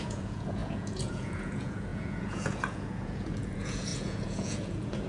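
Fingers mixing rice with fish curry on a steel plate, making wet squishing sounds, with a few light clicks of a serving spoon on the steel about a quarter second in and near three seconds in. A low steady hum runs underneath.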